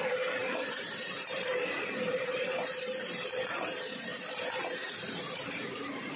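Multi-lane V-fold facial tissue making machine running: a steady hum, with a high hiss that swells and fades three times and a few sharp clicks.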